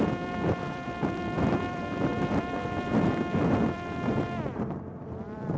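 Parrot Disco fixed-wing drone's electric pusher motor and propeller whining at full power, heard from on board with wind buffeting the microphone. About four and a half seconds in, the whine drops in pitch and wavers.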